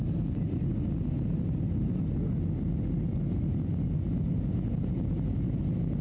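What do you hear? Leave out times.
Steady low rumble of a jet airliner's cabin noise during the descent to land, engine and airflow noise heard from inside the cabin.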